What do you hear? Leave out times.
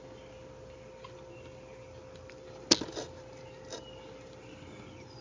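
Two sharp knocks.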